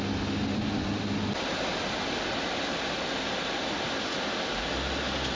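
Car cabin noise while driving: a steady low engine hum drops away about one and a half seconds in, leaving a softer even air and road noise, and a low rumble comes back near the end.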